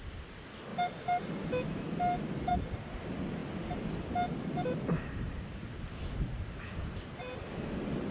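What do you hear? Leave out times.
Minelab Equinox 800 metal detector giving short, repeated beeps at two pitches, a higher and a lower tone, in clusters: the detector's signal for a coin target, which turns out to be a zinc penny. Wind and surf noise run underneath.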